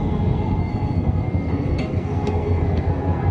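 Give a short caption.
A diesel locomotive passes close by with its engine running.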